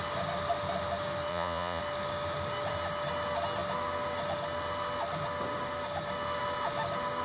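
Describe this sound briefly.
Desktop 3-axis CNC engraving machine running a job: a steady high whine from the spindle, with the stepper motors whining in short stretches that change pitch as the axes move. It runs continuously, much like a printer at work.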